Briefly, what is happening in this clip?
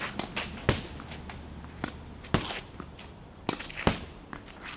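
Tennis ball hit repeatedly with a racket against a wooden barn wall: a run of sharp, irregular knocks as the ball meets the strings.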